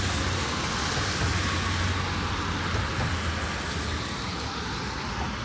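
Road traffic on wet streets: a motor vehicle's low engine rumble under the hiss of tyres on wet asphalt, easing off toward the end.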